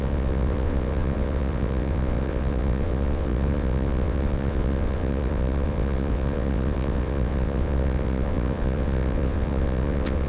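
Steady cockpit noise of a jet airliner taxiing slowly to the gate on running engines: an even, loud rumble with a light click near the end.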